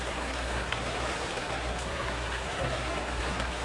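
Burning wooden camp structures crackling, with a steady rushing hiss and a constant low rumble.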